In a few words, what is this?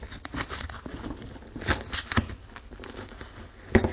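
masking tape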